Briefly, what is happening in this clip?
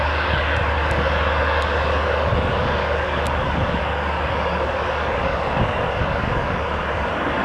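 Engine noise of landing airliners. First comes the low, steady drone of a Dash 8 Q400 turboprop's propellers.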